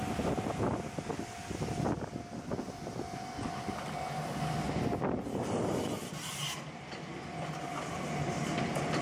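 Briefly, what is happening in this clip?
A train running on rails.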